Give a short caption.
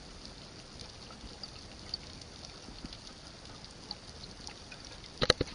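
Underwater ambience picked up through a sealed camera housing: a steady hiss with scattered faint clicks and one sharp click.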